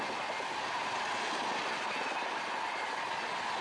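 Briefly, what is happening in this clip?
WDM3D diesel-electric locomotive sounds a short, loud horn blast.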